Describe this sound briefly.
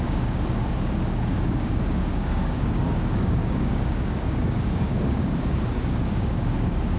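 Steady rumbling noise aboard a car ferry under way: wind rushing over the microphone, mixed with the ship's running noise. No horn or other distinct event stands out.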